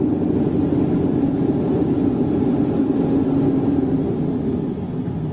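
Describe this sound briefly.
Diesel engine of a Sany STC800S 80-tonne mobile crane running under load as the crane climbs an incline, heard inside the cab.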